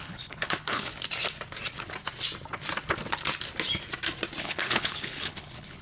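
Folded, stapled sheet of paper crinkling and rustling in irregular crackles as it is worked inside out by hand.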